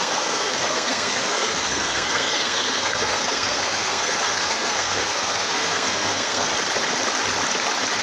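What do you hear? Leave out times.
Steady rushing hiss of running water, like a stream, unchanging throughout, with a few faint short high sounds here and there.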